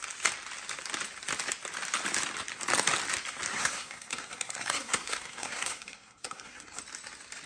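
White packing wrap crinkling and rustling as it is pulled off a small scooter brake, with many small crackles.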